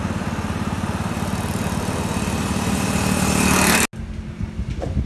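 A small engine running with a fast, even pulse, growing louder until it cuts off abruptly about three and a half seconds in. A quieter, mixed background follows.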